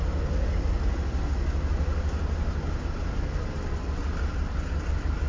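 Diesel locomotives running as they roll slowly past, a steady low rumble with no horn or bell.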